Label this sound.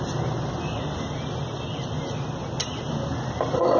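glass jar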